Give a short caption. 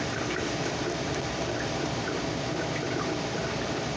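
Small freshwater aquarium with its water bubbling and trickling steadily, with many small irregular pops.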